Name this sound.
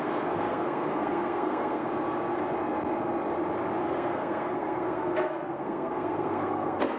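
machine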